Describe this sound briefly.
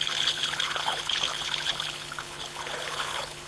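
An African elephant investigating the camera at close range.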